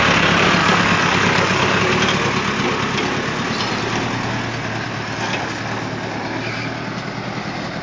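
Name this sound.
truck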